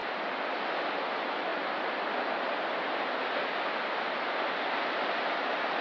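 Ocean surf heard as a steady, even wash with no separate wave breaks standing out.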